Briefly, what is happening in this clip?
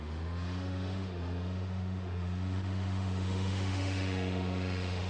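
Polaris RZR 800 side-by-side's twin-cylinder engine running at steady high revs while the machine spins donuts in dirt.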